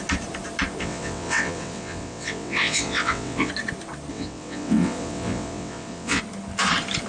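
Light clicks and taps of a plastic USB hub and 3M Dual Lock fastener strips being handled and set on a robot-car platform, then a couple of sharper snaps near the end as the hub is pressed down and the Dual Lock engages.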